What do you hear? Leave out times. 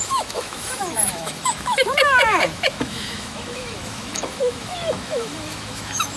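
A young puppy on a leash whimpering and yelping in short, high, falling cries.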